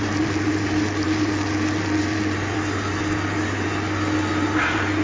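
Stick (SMAW) welding arc crackling and sizzling steadily as the electrode burns along a seam on a steel vessel, over a steady low hum.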